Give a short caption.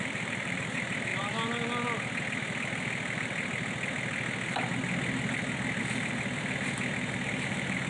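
A four-wheel drive's engine idling steadily.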